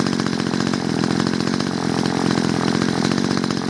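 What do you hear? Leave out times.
Two-stroke chainsaw engine idling steadily at about 2,700–2,900 rpm.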